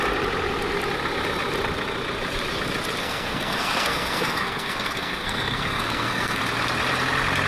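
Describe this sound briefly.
Engine of a lifted off-road vehicle on big tyres, driving through a marshy water crossing toward the listener.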